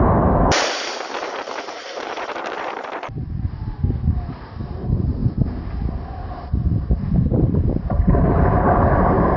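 The tail of an explosive demolition blast, followed by the deep, rough rumble of a concrete cooling tower collapsing, which swells again over the last couple of seconds as the structure hits the ground.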